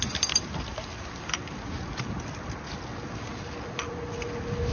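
Plastic trash bags rustling as they are rummaged through, with a quick run of clinks near the start and a couple of single clinks later: glass candle jars knocking together.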